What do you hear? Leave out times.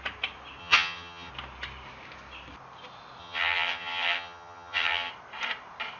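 A bicycle wheel being trued in a truing stand: a spoke key turning the spoke nipples and the wheel being spun give a run of irregular, sharp metallic clicks and taps. A low hum comes and goes.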